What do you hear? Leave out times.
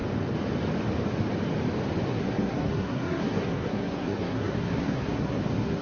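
Swollen river rushing steadily: a continuous, even wash of fast water.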